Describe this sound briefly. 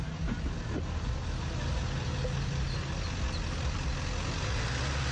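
Engines of lifted pickup trucks rumbling steadily as they roll slowly past in a line.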